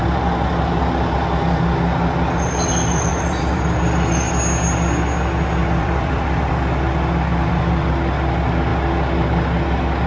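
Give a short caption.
JR KiHa 120 diesel railcar beside the platform, its diesel engine running with a steady drone.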